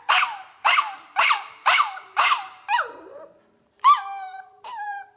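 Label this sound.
dog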